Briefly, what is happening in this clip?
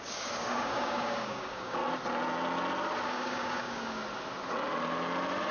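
Tatra 813 8x8 trial truck's diesel engine revving up and down again and again under load in the mud, with several short hisses of air from the brakes.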